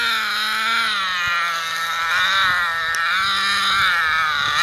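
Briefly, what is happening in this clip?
Thunder Tiger Tomahawk 1/10 RC car's small nitro engine revving up and down again and again as it is driven, a high, buzzing whine that keeps changing pitch.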